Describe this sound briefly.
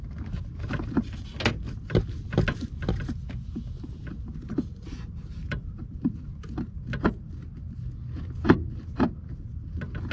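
Flat-blade screwdriver turning self-tapping screws out of a third-generation Camaro's plastic kick panel, with hands handling the trim: irregular small clicks and scrapes and a few sharper knocks, over a steady low hum.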